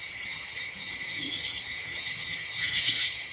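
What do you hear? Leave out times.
Crickets chirping in a continuous high trill, swelling and fading slightly.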